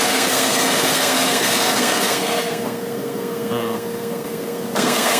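Four-cylinder engine cranked over on its starter motor without firing, for about three seconds, then cranked again near the end. The fuel pump is unplugged, so the cranking is a spark and crank-signal test, not a start attempt.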